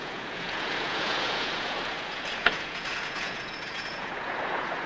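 Steady rushing outdoor noise that swells about a second in, with one sharp click a little past halfway and a faint high squeal after it.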